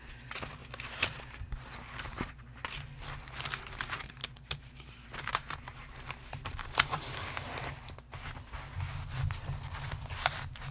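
Plastic film on a diamond painting canvas crinkling and rustling as hands move the canvas and slide a roll in under its edge, with scattered light clicks and taps.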